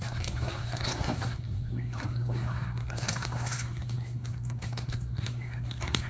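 A hooked trout splashing at the surface of shallow water as it is reeled to the bank: a run of short, irregular splashes.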